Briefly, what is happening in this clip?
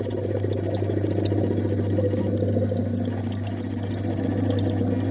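Aquarium water circulation: a steady low electrical hum from the pump with water pouring and churning over it.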